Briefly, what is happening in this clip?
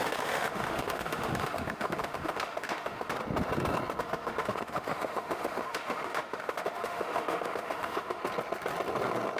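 Skateboard wheels rolling over a paving-slab pavement.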